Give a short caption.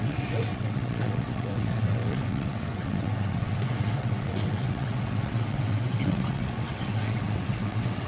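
A car engine idling steadily, a low even hum, under faint background chatter.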